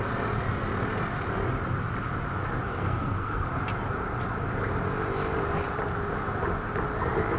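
Distant Keikyu electric train moving slowly through the depot yard: a steady rumble, with a faint steady tone joining in the second half.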